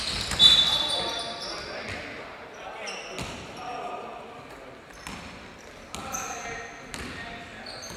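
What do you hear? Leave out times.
Basketball game play on a gym court: the ball bouncing and players' footsteps knocking on the floor, short high sneaker squeaks, and players' shouts, all echoing in the large hall.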